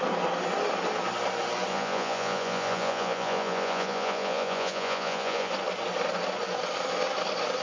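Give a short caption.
NutriBullet Blender Combo's 1200-watt motor base running its automatic Extract program, blending kale, carrots, celery, cucumber and ice into a smoothie in the pitcher.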